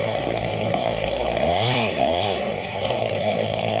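Chainsaw running under load as it cuts through a timber log, a steady engine hum whose pitch dips and recovers twice about two seconds in.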